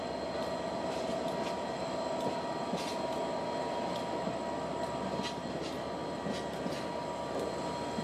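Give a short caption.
Freight train of rail tank wagons rolling past at close range: steady running noise with a sustained wheel squeal and the wheels clicking over rail joints.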